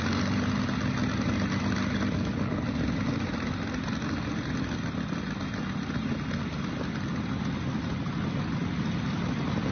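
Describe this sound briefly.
Freshly restored Fiat AS.6 V-24 aero engine being started.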